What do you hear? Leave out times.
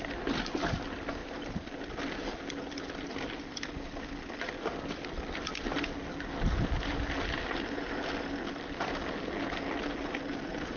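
Mountain bike being ridden along a dirt trail: tyres rolling with scattered rattles and knocks over bumps, and a steady hum underneath.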